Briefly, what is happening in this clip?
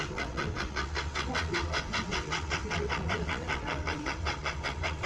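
Steam locomotive working in the distance.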